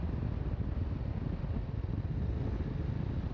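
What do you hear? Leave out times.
Yamaha Tracer 7's 689 cc parallel-twin engine running on the move, largely buried in heavy wind noise on the microphone.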